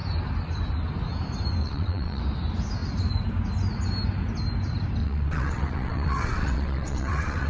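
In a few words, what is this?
crow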